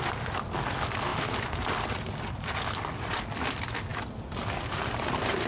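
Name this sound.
aluminium foil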